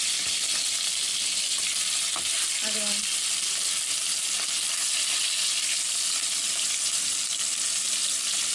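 Masala-coated fish pieces sizzling steadily as they shallow-fry in hot oil in a non-stick pan.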